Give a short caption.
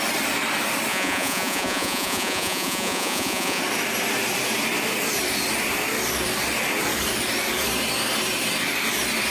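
Dyson DC77 Animal upright vacuum running steadily, sucking through its wand and tangle-free turbine tool as the tool is worked over carpeted stair treads.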